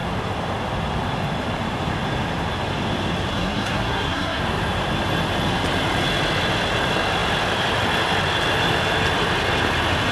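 Ford pickup truck's engine idling: a steady running sound with a thin high whine over it that stops near the end.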